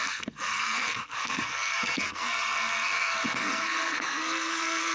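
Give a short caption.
Huina radio-controlled toy excavator's electric motors whirring as its arm and tracks move, cutting out briefly a few times.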